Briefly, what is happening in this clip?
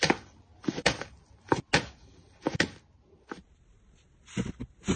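Hands squeezing, pressing and stretching slime, making quick runs of sticky clicks, pops and crackles, with a few short pauses and abrupt changes in the sound as one slime gives way to another.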